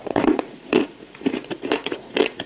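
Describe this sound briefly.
Close-miked biting and chewing of hard clay coated in wet grey clay.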